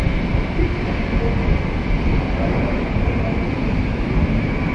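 Outdoor city street ambience: a steady low rumble with a few faint snatches of chatter from people at café tables.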